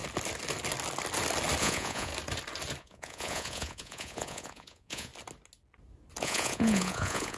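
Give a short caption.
Clear plastic packaging of a cross-stitch kit crinkling as it is handled and opened.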